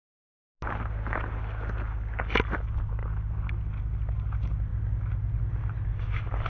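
Outdoor wind noise on a handheld camera's microphone: a steady low rumble with scattered light clicks of handling, cutting in about half a second in after silence.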